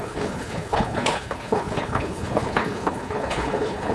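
Subway station escalator running: a steady low rumble with irregular clacks and knocks throughout.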